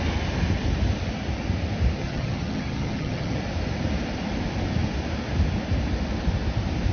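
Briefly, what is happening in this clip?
Steady rushing of a fast mountain river.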